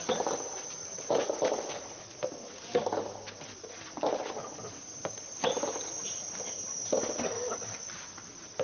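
Soft tennis balls being struck by rackets, a short sharp knock about every second, over a steady high drone of insects.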